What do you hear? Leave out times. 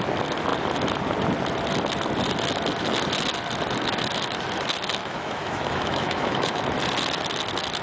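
Steady rushing noise of riding a bicycle: wind over the microphone and tyres on wet pavement, with a few light clicks and rattles.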